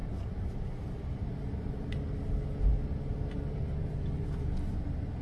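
Car driving: a steady low rumble of engine and road noise, with a heavier low thump about three seconds in.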